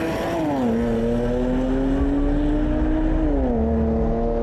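Drag-racing car's engine under full-throttle acceleration down the strip, its pitch climbing and dropping sharply at two upshifts, about half a second in and near three and a half seconds in, then rising slowly again.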